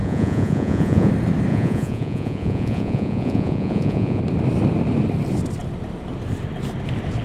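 Car driving along a paved road, heard from inside the cabin: steady road and engine noise, with a few light ticks near the end.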